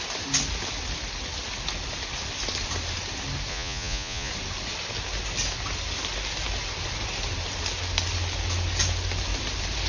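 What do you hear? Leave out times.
Steady outdoor noise.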